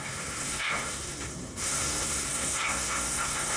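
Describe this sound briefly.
Metal spatula scraping and clicking on the steel flat-top of a Blackstone griddle.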